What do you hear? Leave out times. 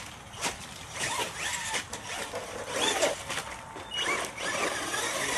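Electric R/C monster truck motors whining, rising and falling in pitch as the throttle is worked, over a background of spectators' voices.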